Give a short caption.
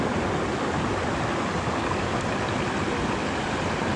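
Shallow rocky stream running steadily over stones, an even rushing of water.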